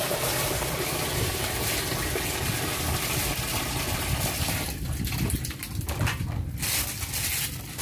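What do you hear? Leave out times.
Tap water pouring and splashing into a plastic basin.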